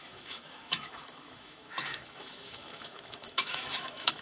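Metal ladle stirring curry in a steel kadai, with a few light clinks and scrapes against the pan over a faint background hiss.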